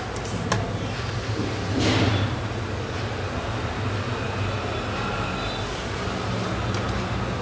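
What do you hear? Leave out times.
A few sharp clicks of laptop keys being pressed over a low steady hum.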